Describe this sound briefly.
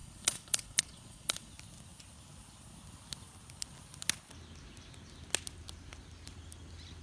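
Small wood fire crackling.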